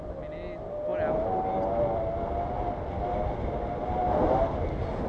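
Wind buffeting the microphone of a camera during a tandem paraglider flight, a steady low rumble. A thin wavering tone sits over it and fades out about four and a half seconds in.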